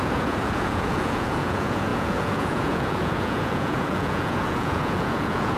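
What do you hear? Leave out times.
Steady, unchanging rumble of road traffic and engine noise, with no distinct events.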